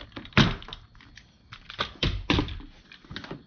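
Plastic door sill trim panel being pulled up and handled: a few sharp plastic clicks and knocks from the trim and its clips, the loudest about half a second in.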